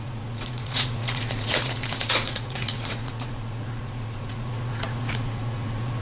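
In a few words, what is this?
foil wrapper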